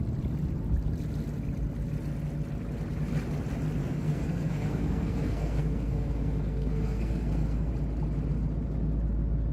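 Small river ferry's engine running steadily as the boat crosses, with wind rumbling on the microphone.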